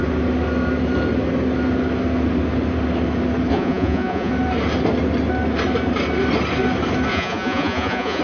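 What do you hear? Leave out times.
Caterpillar 320D hydraulic excavator's six-cylinder diesel engine running steadily close by.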